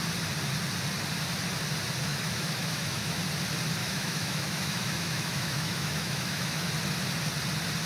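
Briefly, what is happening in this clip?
Brooks Falls, a low river waterfall, rushing steadily: an even, unbroken noise of falling water.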